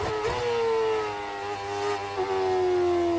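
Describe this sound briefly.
Formula One 2.4-litre V8 engine at high revs, its pitch climbing steadily through the gears and swooping down in quick downshifts, several times over.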